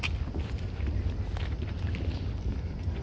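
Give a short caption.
Footsteps walking on a wooden plank bridge deck, over a steady low wind rumble on the microphone.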